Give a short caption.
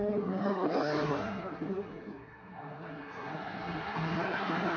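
Race car engines going past on a circuit at night, several cars one after another, the engine pitch rising and falling with throttle and gear changes.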